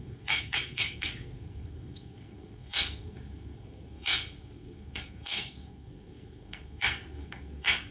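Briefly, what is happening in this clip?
Knife cutting fruit on a cutting board: scattered single cuts and knocks.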